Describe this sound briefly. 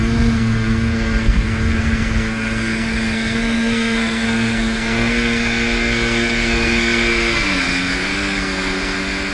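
Yamaha 800R two-stroke personal watercraft engine running at a steady cruise, heard from the craft itself.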